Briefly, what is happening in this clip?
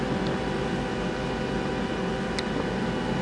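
Steady hum of a powered-up Doosan Puma GT-3100L CNC turning center idling, with the spindle stopped, holding several constant tones. A few faint light clicks come as the manual tool-setter arm is swung down and back up.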